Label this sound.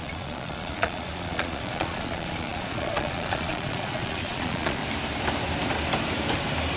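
steam locomotive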